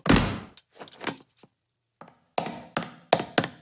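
A stall door shuts with a heavy thunk, followed by a few softer knocks, then four sharp clicking high-heel footsteps on a tiled floor, about three a second, in the second half.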